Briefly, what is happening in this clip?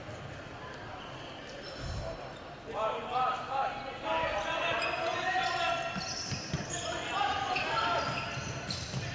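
Futsal game sounds in a large echoing sports hall: players calling and shouting to each other, with occasional thuds of the ball being kicked and bouncing on the wooden court.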